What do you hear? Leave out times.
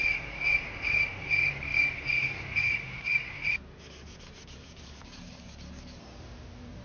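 Hand sanding of an aluminium alloy wheel with P240 sandpaper.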